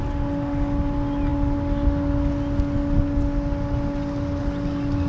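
A steady, unchanging single-pitched hum with overtones, over low wind rumble on the microphone; the hum cuts off suddenly at the end.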